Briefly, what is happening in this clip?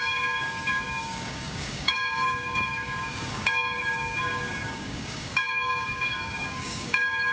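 0-6-0 steam locomotive hissing steam.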